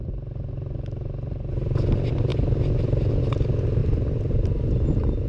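Motorcycle engine running while riding, with scattered rattling clatter. It gets louder about one and a half seconds in.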